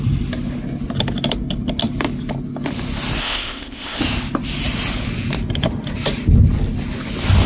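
Battery tester clamp leads and cables being handled around a car battery: a scatter of sharp clicks, rustling and a couple of low thumps, over a faint low steady hum.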